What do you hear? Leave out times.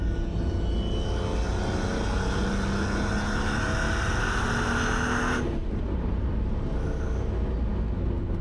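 Ferrari Testarossa's flat-12 engine heard from inside the cabin while driving, its revs rising and dropping in steps through the gears, over a steady low road rumble.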